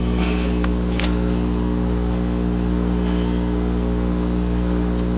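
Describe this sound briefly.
Steady low electrical hum.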